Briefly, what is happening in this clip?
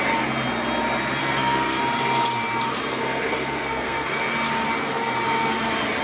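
Sanitaire commercial upright vacuum cleaner running on carpet: a steady motor whine over a rush of air.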